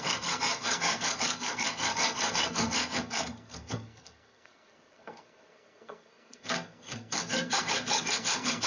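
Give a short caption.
Hand hacksaw cutting a metal screw clamped in a bench vise, in quick back-and-forth strokes.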